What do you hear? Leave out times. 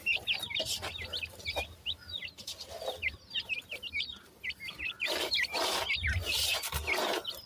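Grey francolin (teetar) chicks calling continuously with rapid, high-pitched chirps. Several times there are louder bursts of rustling and scratching in loose soil.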